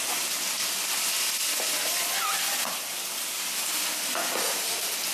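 A steady sizzling hiss, like hot fat in a pan, while a knife cuts through a baked stuffed pork roll, with a few light knocks on a wooden cutting board.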